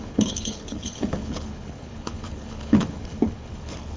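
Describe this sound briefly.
American Curl kittens scampering and tussling on a padded pen floor: soft paw patters and light knocks.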